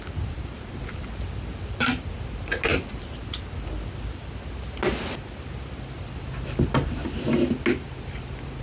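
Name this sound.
scissors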